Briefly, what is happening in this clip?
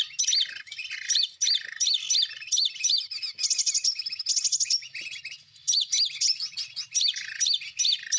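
Lure bird calls, a recording of sogon birds played from an MP3 player.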